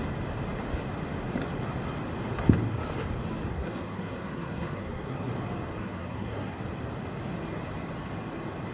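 Steady low rumbling background noise, with one sharp knock about two and a half seconds in.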